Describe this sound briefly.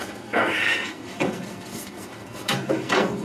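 Metal parts of the table saw's motor mount clanking and scraping as the heavy motor and its bracket are handled into place: several sharp metallic knocks, each with a short ring.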